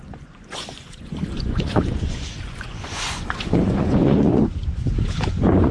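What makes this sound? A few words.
wind noise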